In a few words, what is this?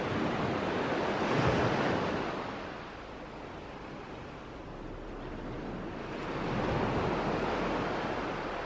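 ocean waves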